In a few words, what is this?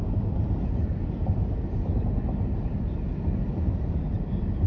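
wind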